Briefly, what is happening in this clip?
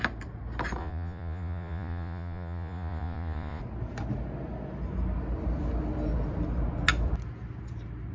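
Small metal parts clicking and clinking as they are handled.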